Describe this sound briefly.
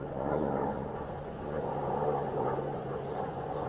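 A motor running steadily: a low, even drone whose pitch does not change.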